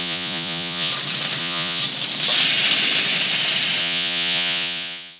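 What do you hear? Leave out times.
Perch pieces sizzling as they fry in a pan on a portable camp stove.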